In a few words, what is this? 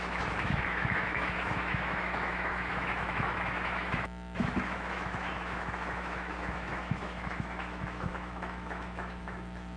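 applause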